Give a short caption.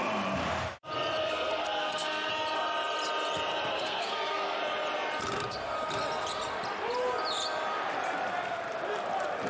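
Live basketball game sound: a ball dribbling on the court amid crowd noise and voices.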